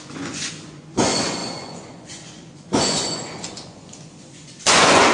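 Three handgun shots about two seconds apart at an indoor range, each with an echoing tail; the third is the loudest.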